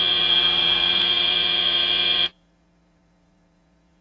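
FIRST Robotics Competition end-of-match buzzer: one steady, buzzy tone that holds for about two and a half seconds and then cuts off suddenly, marking the match clock reaching zero.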